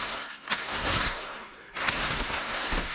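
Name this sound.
footsteps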